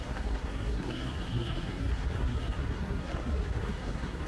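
Heavy rain pouring onto a wet city street: a steady hiss over a low rumble, with a faint high thin tone for a second or two about a second in.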